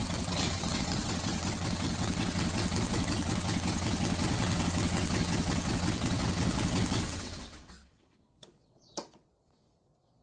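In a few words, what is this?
motorcycle engine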